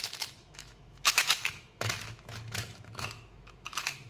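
Plastic candy packaging being handled and opened: sharp crinkles and clicks in short bursts, about five clusters over four seconds.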